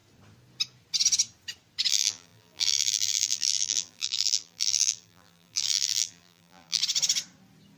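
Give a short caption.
Yuhina singing in its 'konslet' style.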